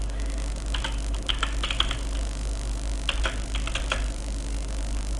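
Computer keyboard typing: scattered keystrokes in short, irregular clusters, over a low steady hum.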